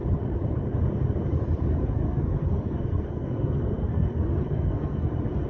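Steady, uneven low rumble with no clear rhythm or tone.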